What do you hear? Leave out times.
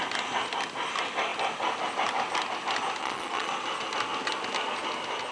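Model train running past on the layout track.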